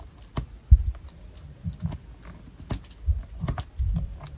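Sheets of a scrapbook paper pad being leafed through and bent by hand: faint, irregular crisp clicks and rustles of paper, with a few low soft bumps of handling.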